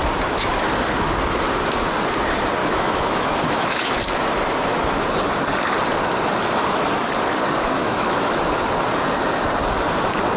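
Steady rush of shallow river rapids, with a few faint short ticks on top.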